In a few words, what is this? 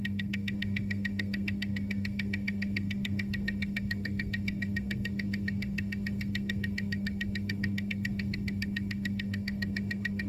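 watch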